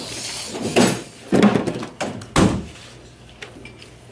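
Three dull thunks, roughly a second apart, with a short hiss just before the first.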